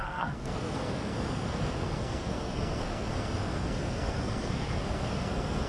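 Ocean surf breaking steadily on the rocks below, with wind rumbling on the microphone.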